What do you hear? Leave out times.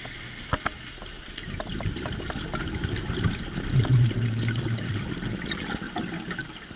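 Underwater sound on a scuba dive.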